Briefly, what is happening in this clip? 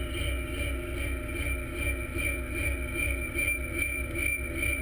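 Drift gillnet boat's engine running steadily under way.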